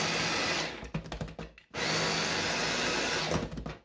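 Electric mini chopper running as it minces peeled garlic cloves, switched on by pressing down on its lid. It runs steadily, stutters in short pulses from about one to two seconds in, runs steadily again, then pulses a few more times and stops just before the end.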